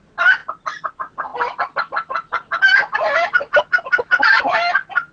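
Chickens clucking in a quick, dense run of short clucks, starting about two-thirds of half a second in.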